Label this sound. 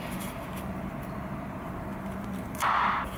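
knife chopping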